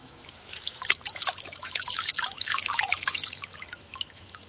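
Shallow river water splashing and trickling as a filleted catfish carcass is moved through it by hand. The splashing is busiest two to three seconds in, then thins to scattered drips.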